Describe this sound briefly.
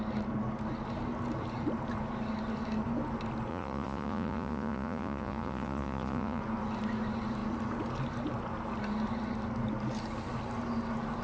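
A boat's engine running steadily with a constant low hum.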